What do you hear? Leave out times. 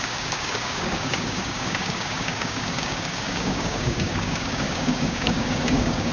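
Steady rain with thunder.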